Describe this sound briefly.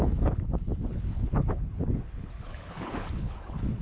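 Small waves washing on a sandy shore, with wind buffeting the microphone in gusts.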